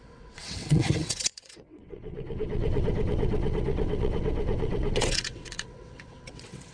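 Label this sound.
engine starter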